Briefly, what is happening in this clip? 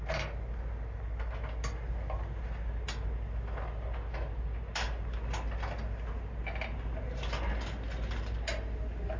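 Scattered small clicks and ticks of wires and twist-on wire nuts being handled against a sheet-metal fluorescent light fixture.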